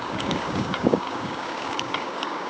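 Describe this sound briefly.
Wind rushing over the microphone of a moving bicycle's camera, with scattered light clicks and rattles from the bike.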